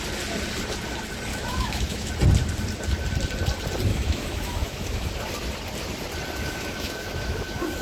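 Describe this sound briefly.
Steady rain falling on a wet city street.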